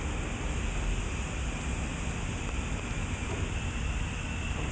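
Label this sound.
factory ambience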